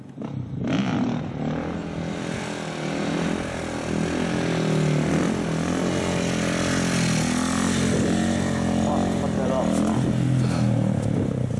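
KTM 450 supermoto's single-cylinder four-stroke engine revving as the bike rides up and is held in a wheelie, its pitch rising and falling with the throttle.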